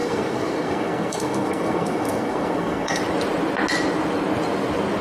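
A metal spoon clinking and scraping against a small glass bowl and a ceramic plate as roasted gram powder is spooned out: a few light clinks, then a louder scrape lasting about a second near the end.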